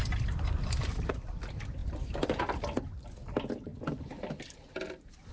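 Water splashing and slapping against a small boat, over a heavy low rumble of wind on the microphone, with scattered knocks and clatter. The rumble eases about halfway through.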